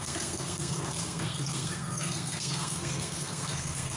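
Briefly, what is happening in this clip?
Tea and agar-agar mixture heating in a saucepan on a gas stove, bubbling with small scattered pops and ticks, over a steady low hum.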